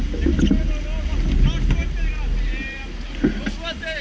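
Wind and water noise aboard a sailing yacht under way, a steady low rumble that is loudest in the first second, with voices calling over it and a single sharp click about three and a half seconds in.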